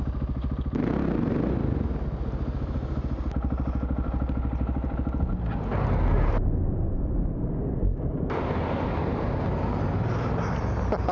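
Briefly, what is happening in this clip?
Motorcycle engine running as it is ridden through city traffic, its pitch shifting with the throttle, over steady wind and road noise.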